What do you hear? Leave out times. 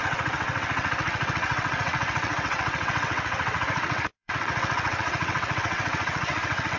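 Walk-behind power tiller's single-cylinder diesel engine running steadily under load as its rotary tines churn the soil, with a fast, even chugging.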